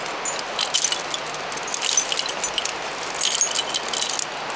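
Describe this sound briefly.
Rock-climbing protection (camming devices and a hex nut) clinking and jangling as it is placed in a rock crack.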